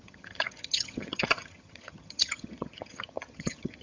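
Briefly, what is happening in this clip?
Close-miked chewing and biting of candy, a dense run of sharp mouth clicks and bites that thins out a little late on.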